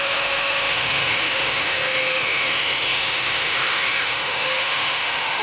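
Handheld angle grinder running and cutting into a small pink plastic fan part, with a loud gritty noise over the motor's steady whine. About four and a half seconds in, the tool comes off the work and is switched off, and its pitch falls as the disc spins down.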